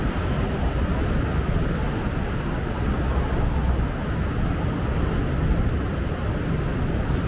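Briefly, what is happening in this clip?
Heavy road traffic running steadily, with a constant low rumble of passing vehicles and no single sound standing out.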